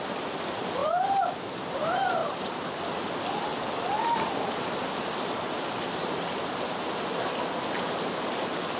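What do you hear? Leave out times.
Heavy rain pouring steadily on a swimming pool and the surrounding trees, a continuous hiss.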